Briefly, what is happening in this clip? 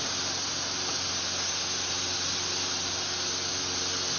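Jerk chicken sizzling on a hot grill, a steady frying hiss.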